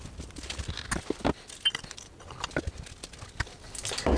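Light clicks and knocks of metal carburettor parts being handled as a float bowl is fitted onto a Honda CB750 four-carburettor bank, with a louder thump near the end.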